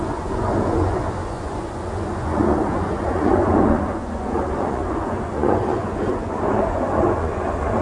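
Wind buffeting the microphone: an uneven rumbling noise that swells and fades in gusts.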